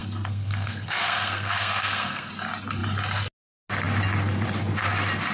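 Hands tossing a bowlful of crispy fried omapodi (gram-flour sev) strands: a dry, crackly rustling that comes in uneven waves, broken by a brief dropout a little before three and a half seconds in.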